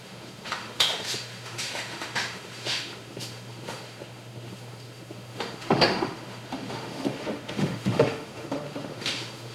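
Kitchen handling sounds: a cabinet door being opened and items shifted on its shelf, with scattered knocks and clinks, the loudest about two-thirds of the way in. A low steady hum runs underneath.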